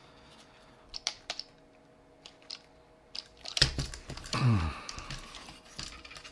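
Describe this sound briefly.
Small plastic clicks and taps of hand assembly as rubber-tyred plastic wheels are pressed onto the shafts of yellow plastic gearmotors on a robot car chassis.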